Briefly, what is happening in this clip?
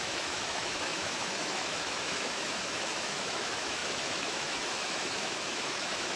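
Shallow mountain stream rushing and splashing over small cascades between rocks: a steady, even rush of water with no let-up.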